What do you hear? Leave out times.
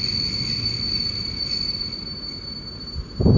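Koleje Mazowieckie electric multiple unit rumbling through the station.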